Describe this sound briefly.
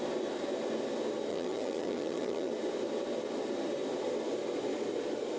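Air blower feeding a homemade gas turbine combustion chamber, a steady rush of air with a high whine.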